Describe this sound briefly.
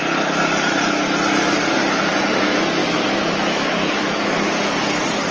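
A steady engine drone under an even hiss, with no distinct knocks or breaks.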